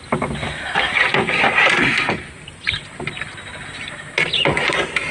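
A long metal ladle stirs curdled goat's milk in an aluminium pot. The liquid sloshes and the ladle clinks against the pot, in two spells: one from just after the start to past halfway, and a shorter one about four and a half seconds in. The curd is being heated toward the boil to firm it into cheese.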